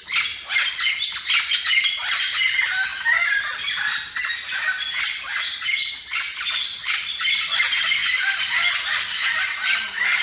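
Red-lored amazons squawking and chattering, a steady stream of many overlapping harsh calls with no pause.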